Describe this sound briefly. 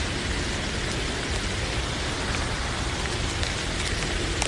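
Steady rain falling, an even hiss with individual drops ticking sharply here and there.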